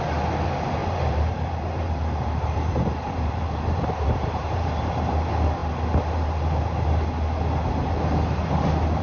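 Steady running noise of a trolley train heard from inside the car: a low rumble of wheels on the rails, with a few short knocks in the middle.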